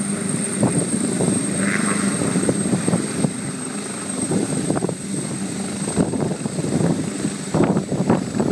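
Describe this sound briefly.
Disaster-prevention helicopter hovering low and settling onto the ground, its turbine engines running at flight power.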